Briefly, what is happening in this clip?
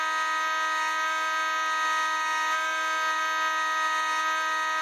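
Two vintage Simplex fire alarm horns, a relabeled Federal Vibratone 450 and a relabeled Faraday 6020, sounding together in a steady, loud, continuous blare.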